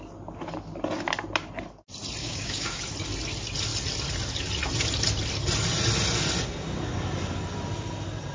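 Soft clicks of fingers working food in a plastic bowl, then after a brief break about two seconds in, a water tap running steadily, its flow easing off about six and a half seconds in.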